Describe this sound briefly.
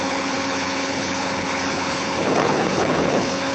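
Bobcat skid-steer loader's diesel engine running at a steady speed, working harder in rougher, louder stretches, with wind on the microphone.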